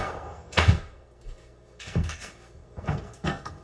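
Several separate clunks and knocks of things being handled in a kitchen, about a second apart, like cupboard doors and containers being moved.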